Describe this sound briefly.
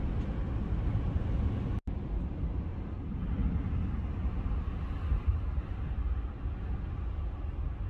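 Steady road noise from inside a moving car, with a heavy low rumble.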